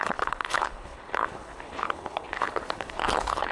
Middelkerke, Belgique - Solen shells
During the low tide on a vast sandy beach, walking on shells. There's a small mountain of solen shells, called in french "knives".